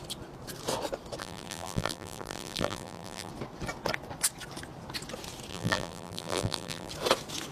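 Close-miked eating sounds from a braised sheep head: irregular wet smacks, clicks and sucking as the meat is pulled off the skull with plastic-gloved hands and chewed.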